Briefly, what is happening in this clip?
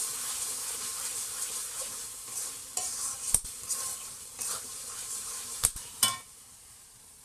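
Spiced onion masala and mutton pieces sizzling in hot oil in a steel karai while a metal spatula stirs and scrapes the pan.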